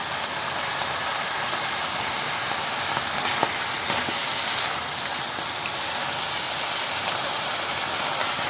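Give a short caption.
Slippery jack mushrooms and grated onion frying in sunflower oil in an open pan: a steady sizzle, with a few small ticks and pops.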